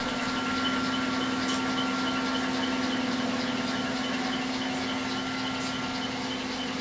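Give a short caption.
Clausing Colchester 21-inch gap-bed lathe running with the spindle turning: a steady hum from the geared headstock and its 12.5 hp three-phase motor.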